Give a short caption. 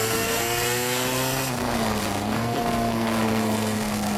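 Classic 350cc racing motorcycle engine running hard, heard from a camera mounted on the bike, its pitch holding high and drifting slowly.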